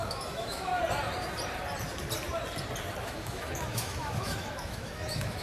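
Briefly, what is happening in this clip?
A basketball being dribbled and bouncing on a hardwood court during play, with players and spectators calling out and talking.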